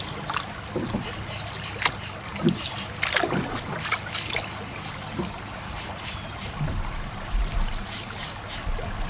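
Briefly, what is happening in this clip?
Kayak paddle strokes in the water.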